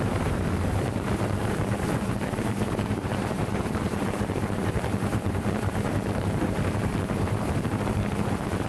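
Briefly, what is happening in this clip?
DJI Phantom 2 quadcopter's electric motors and propellers running steadily while hovering, heard from the camera on the drone: a constant hum with a steady low tone under a rushing noise.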